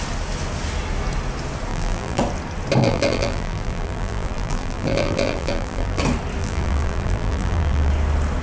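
Steel ladle scraping and knocking against a pan while scooping thick pumpkin halwa into a serving bowl, in a few short clattery bursts about two, two and a half, four and a half and five and a half seconds in, over a faint steady hiss.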